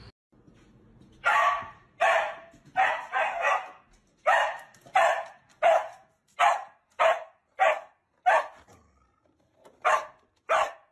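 A dog barking repeatedly in short, sharp barks, about one and a half a second, with a brief pause about eight and a half seconds in.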